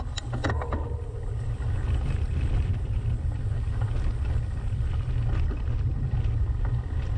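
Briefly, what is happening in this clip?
Heavy low rumble of wind buffeting a bike-mounted action camera's microphone, mixed with the rattle of a gravel bike's tyres and frame over a rough dirt track.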